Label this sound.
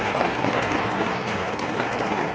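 applause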